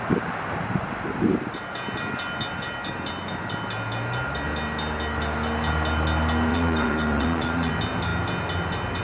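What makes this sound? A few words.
crossing bell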